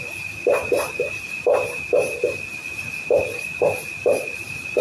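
Marker pen writing on a whiteboard: about a dozen short strokes in quick, uneven runs.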